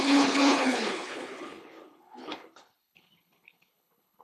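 Countertop blender running at full speed on roasted corn and jalapeños, switched off about half a second in, its motor falling in pitch as it spins down. A click follows, then faint sounds of the thick purée being poured through a funnel into a glass bottle.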